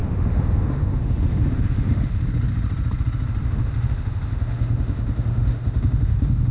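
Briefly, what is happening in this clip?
Motorcycle engine running as the bike rides along and slows down.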